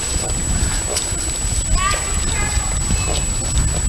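Outdoor ambience with a low wind rumble on the microphone. Faint, high-pitched voices call in the distance about halfway through.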